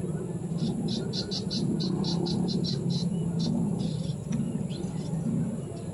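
A run of rapid high chirps, about four a second for about three seconds, from a calling animal, over a steady low hum.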